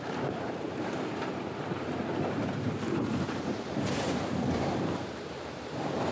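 Wind buffeting the microphone with a low rumble, and footsteps crunching over gravel and crusted snow. There are two louder gusts of noise, about three and a half seconds in and near the end.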